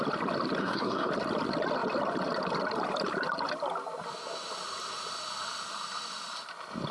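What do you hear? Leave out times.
Scuba regulator heard underwater.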